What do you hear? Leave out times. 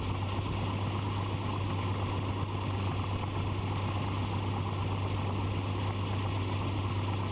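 Cat MT765C track tractor's engine running steadily under load while it drives the Kinze 1050 grain cart's unloading auger, with shelled corn pouring into a semi trailer.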